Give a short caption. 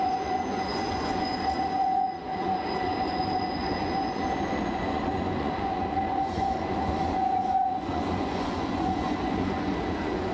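Modern street trams running past on street track, two of them passing each other.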